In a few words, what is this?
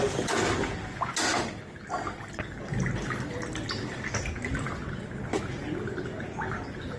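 water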